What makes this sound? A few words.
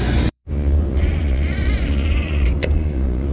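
boat engine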